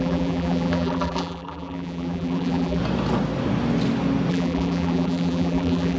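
Diesel engine of a Case excavator running steadily with a low drone, while it holds a peel grab just off the ground. A few sharp knocks come through, two of them near the end.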